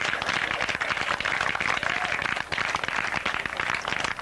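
A small crowd clapping and applauding, many irregular overlapping hand claps.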